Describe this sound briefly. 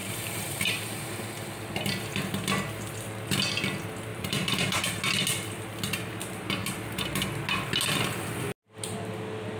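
Popcorn kernels popping in hot oil inside a lidded pot on the stove.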